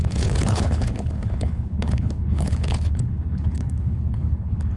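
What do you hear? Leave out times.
A steady low mechanical hum, like an engine or machinery running.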